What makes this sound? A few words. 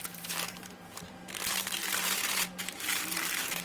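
parchment paper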